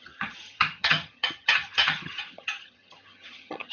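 A quick, irregular run of sharp clicks and smacks, about a dozen in the first three seconds. Near the end there is a softer rustling sound.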